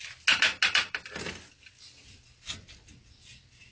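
Four sharp metallic clicks in quick succession, then a few fainter knocks and clinks, from hand work on the cylinder head of a Kawasaki KV75 two-stroke engine as it is freed from the cylinder.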